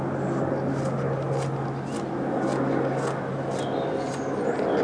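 Steady outdoor background rumble with a constant low hum, of the kind made by distant traffic or a passing aircraft, with soft brief clicks scattered over it.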